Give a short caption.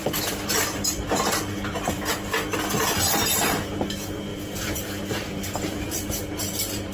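Wooden spoon stirring in a mixing bowl, with scattered knocks and clinks against the bowl.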